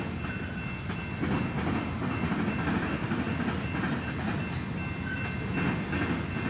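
Freight train's cars rolling slowly past, steel wheels rumbling steadily on the rails, with a thin steady high-pitched tone over the rumble.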